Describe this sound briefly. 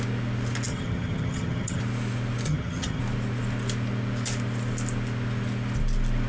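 Football trading cards and packs being handled.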